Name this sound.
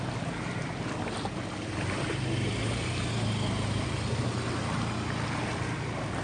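motorcycle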